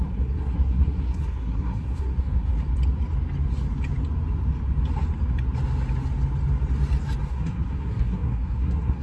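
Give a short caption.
Steady low rumble inside a parked car, with faint scattered clicks and taps of plastic forks and a plastic food tray being handled.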